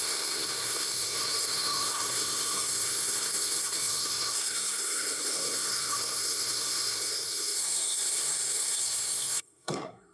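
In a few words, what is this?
angle grinder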